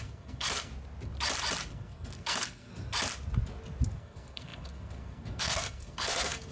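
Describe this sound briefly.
Airsoft Honey Badger replica rifle firing single shots: about a dozen sharp cracks, some in quick pairs.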